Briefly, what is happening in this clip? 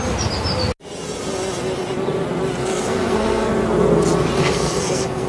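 Bumblebee buzzing at pink climbing-rose flowers.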